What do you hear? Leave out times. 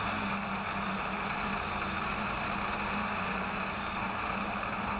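IMCA Modified dirt-track race car's V8 engine running under way, heard from inside the cockpit, its note holding fairly steady with small rises and dips in pitch.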